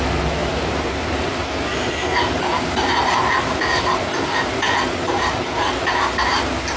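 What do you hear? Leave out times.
Metal spoon stirring and scraping small grains around a black pan on a gas burner, in repeated short strokes over a light sizzle of hot oil.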